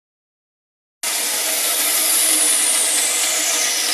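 Bandsaw running, a steady mechanical rushing with a high whine that falls steadily in pitch. The sound comes in suddenly about a second in, after near silence.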